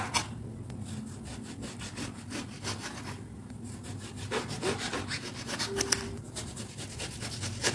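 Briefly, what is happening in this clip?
A large kitchen knife slicing through a brinjal onto a wooden cutting board: repeated sawing strokes through the flesh, each ending in a light knock on the board.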